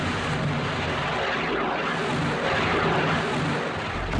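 Loud, steady rushing noise that starts suddenly, with a deeper rumble coming in near the end.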